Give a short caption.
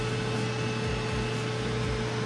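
Air fryer running, its fan making a steady, loud whir over a constant low hum and a faint steady higher tone.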